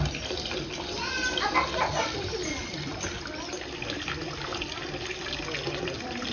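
Steady running water from the pool in an otter enclosure, with faint background voices.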